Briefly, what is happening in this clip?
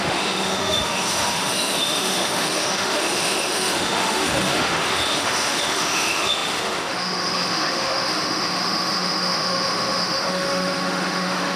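Kobelco SK850 demolition excavators working a concrete structure: a steady engine drone under a steady high whine.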